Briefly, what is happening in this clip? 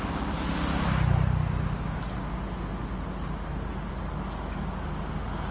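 Road traffic: a steady low engine rumble.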